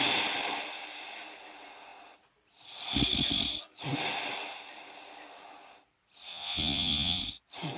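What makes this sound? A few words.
snoring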